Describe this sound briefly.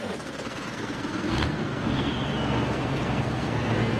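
Diesel engine of a Limited Pro Stock pulling tractor run hard under load down the track, its steady note wavering up and down as it hauls the sled.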